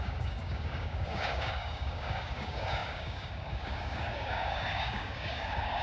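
Bombardier CRJ regional jet's two rear-mounted turbofan engines running at high power in a steady roar as the jet rolls along the runway, with a heavy low rumble beneath.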